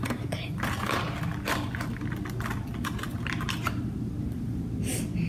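Quick light clicks and taps of small plastic toy pieces being handled and set down, irregular and close together for about four seconds, then a brief rustle near the end.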